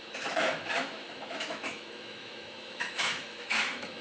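A few faint, short plastic clicks and scrapes as the Huawei Y6P's upper antenna cover, a plastic frame with a metal plate, is lifted off the phone's mid-frame and handled.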